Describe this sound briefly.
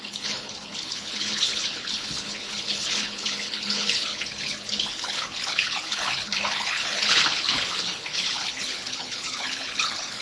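Tap water running into a steel pot in a stainless steel sink and splashing over it while it is scrubbed by hand, with scattered small knocks and clinks.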